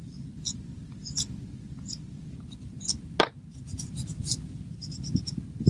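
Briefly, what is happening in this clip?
Blue chalk pastel rubbed and scraped across a piece of bark in quick scratchy strokes, with a low rumble on the microphone through the first part. Later come a few sharp clicks and light taps as the pastel and bark are handled in a cardboard box.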